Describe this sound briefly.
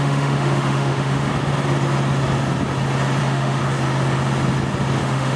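Hymac 880 tracked hydraulic excavator's diesel engine running steadily while digging, its note dropping slightly and recovering a few times as the load changes.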